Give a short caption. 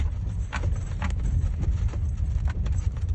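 Steady low rumble of a moving car's engine and road noise heard inside the cabin, with scattered light clicks and rattles.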